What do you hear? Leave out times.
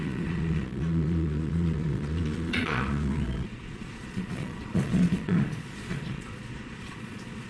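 Small plastic clicks and taps from a Philips DCC portable cassette player's housing being pressed together and worked with a small screwdriver.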